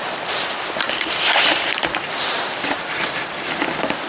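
Close handling noise: a scatter of sharp clicks and brief rustles of clothing and gear as the camera is swung round and the hunter shifts beside his bow.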